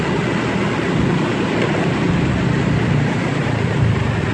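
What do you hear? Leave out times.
Steady rumble of busy city traffic and road noise, heard while travelling along the street.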